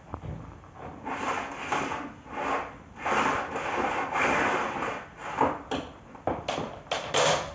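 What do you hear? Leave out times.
Irregular clicks, knocks and rustles from handling a Bosch BGS21X320 bagless canister vacuum cleaner, its tube, hose and power cord.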